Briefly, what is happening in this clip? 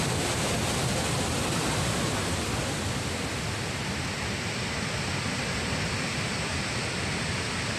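High-volume waterfall, several streams plunging into a churning pool.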